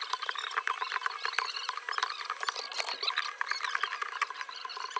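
Metal blade scraping shattered back glass off an iPhone 13 Pro Max, the broken glass crackling and crunching in a dense, irregular run of small scratchy ticks.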